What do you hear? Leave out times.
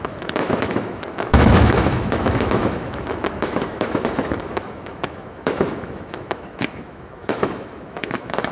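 Nico Europe fireworks display: a dense run of sharp reports and crackling from bursting shells and rising effects, with several heavy bangs.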